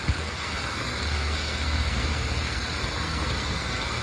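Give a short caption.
Scattered small metallic clicks and clinks of a jackhammer chisel bit being handled.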